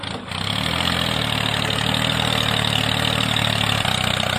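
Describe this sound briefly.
Small engine running steadily with a low, even drone: the engine sound of a miniature walk-behind tractor model.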